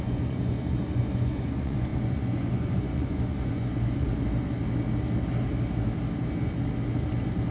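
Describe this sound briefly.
A steady low machine hum with a rumble beneath it, unchanging throughout.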